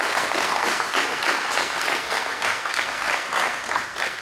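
An audience applauding: a steady, dense patter of many hands clapping.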